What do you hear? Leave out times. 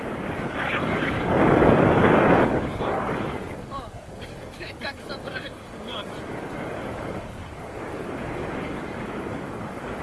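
Wind rushing and buffeting over an action camera's microphone in flight on a tandem paraglider, rising and falling.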